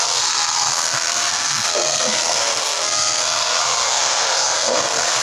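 Corded electric dog-grooming clipper buzzing steadily as it is run through a dog's thick fur.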